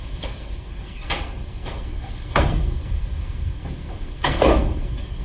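A few separate knocks and clunks of objects being handled and set down, about four in all, the loudest near the end.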